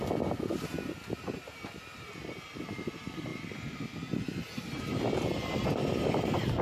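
Fishing boat's engine running with a steady, slightly wavering drone, under rushing wind and water noise that grows louder about four and a half seconds in and cuts off abruptly near the end.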